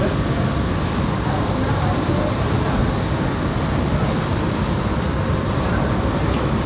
Poznan, main train station, platform - between two idling trains
binaural rec. walking around the platform before getting on the train. station announcements. passengers arriving at the platform. swooshes and clatter of the idling trains on both tracks.